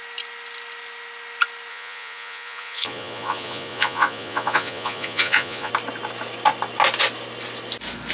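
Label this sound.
screwdriver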